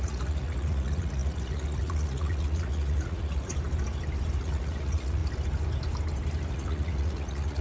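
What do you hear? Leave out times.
Small pond fountain spilling water onto the pond surface: a steady pouring trickle with drips, over a steady low hum.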